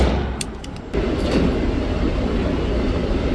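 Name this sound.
pistol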